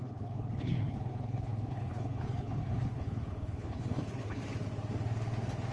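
Honda Activa scooter's small single-cylinder engine running steadily at riding speed, heard from the pillion seat, with road and wind noise over it.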